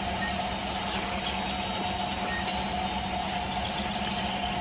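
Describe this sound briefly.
Steady hum of distant diesel freight locomotives running, with a high steady insect buzz over it.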